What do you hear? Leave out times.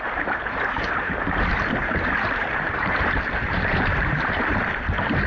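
Sea water splashing and sloshing from front-crawl strokes, heard from a camera riding at the water's surface.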